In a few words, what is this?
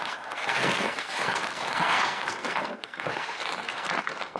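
bubble wrap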